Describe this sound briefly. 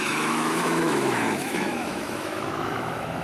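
A Dodge Charger's engine revving hard with tyres squealing in a burnout. After a sudden cut, a lifted Dodge Ram pickup's engine revs up as it spins its tyres on the wet street and pulls away. Crowd voices run underneath.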